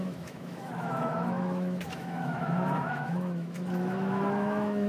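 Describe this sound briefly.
Car engine revving hard through an autocross run.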